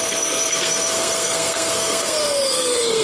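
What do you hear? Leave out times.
Upright vacuum cleaner running with a steady whine.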